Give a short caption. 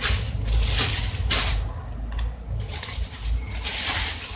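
Thin plastic bags of raw meat rustling and crinkling as they are handled and moved around, in irregular bursts.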